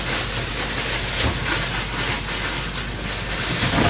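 Steady background hiss with a soft knock about one and a half seconds in and a sharper knock near the end.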